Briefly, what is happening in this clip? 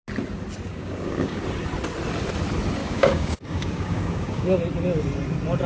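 A Suzuki Gixxer SF 250's single-cylinder engine running, with wind rushing over the microphone while riding at speed.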